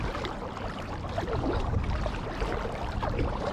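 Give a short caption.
Water splashing and lapping around a kayak, with irregular paddle splashes and drips, over a faint low steady hum.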